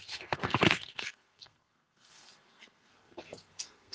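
Handling noise: rustling and scraping as the camera is moved across a desk of quadcopter parts, densest in the first second. A short soft hiss follows around the middle, then a few light clicks near the end.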